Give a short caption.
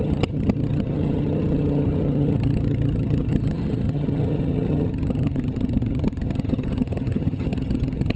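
Suzuki DR-Z400SM's single-cylinder four-stroke engine running at low revs while the bike is ridden slowly over rough grass, the revs rising and falling a few times, with scattered knocks and clatter.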